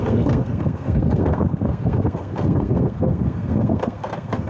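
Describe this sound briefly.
Motorbike riding along a rough dirt road, heard from the pillion seat: the engine runs under steady wind buffeting on the microphone, which rises and falls in gusts.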